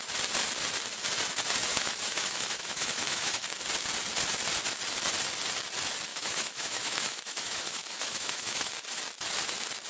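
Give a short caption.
Sparkler burning: a steady, mostly high-pitched fizzing hiss full of tiny rapid crackles.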